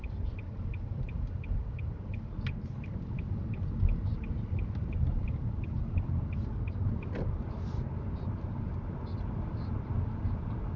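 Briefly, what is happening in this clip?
Car pulling away from a standstill, heard from inside the cabin.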